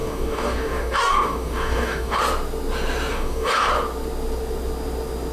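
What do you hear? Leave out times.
A bodybuilder's sharp, forceful breaths while holding flexed poses: about a dozen short exhalations.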